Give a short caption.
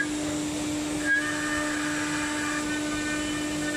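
CNC router spindle running with a steady whine while carving a relief pattern into a wood panel.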